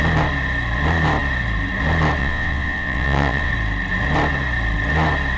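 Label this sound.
motorcycle engine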